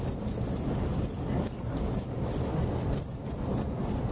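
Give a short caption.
Car interior noise while driving slowly: a steady low rumble from the engine and tyres on a rough street, with irregular light rattling clicks throughout.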